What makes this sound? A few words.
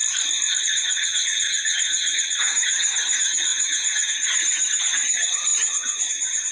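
cricket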